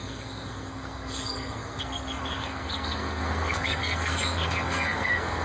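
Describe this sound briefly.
Young Ameraucana chickens, about eight weeks old, peeping and chirping.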